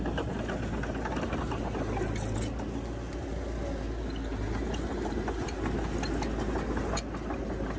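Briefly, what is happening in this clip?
Bulldozer's diesel engine running steadily under work, with many small clicks and knocks through it.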